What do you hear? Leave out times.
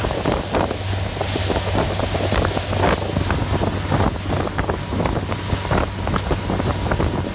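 Motorboat engines droning steadily at high speed (about 24 knots), with wind buffeting the microphone and water rushing and slapping against the hull in irregular knocks.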